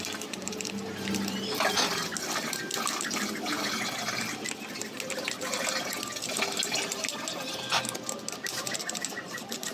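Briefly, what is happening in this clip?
Toothbrush bristles scrubbing an aluminium CVT drive pulley face from a Yamaha Mio scooter: rapid scratchy brushing with many small clicks and taps.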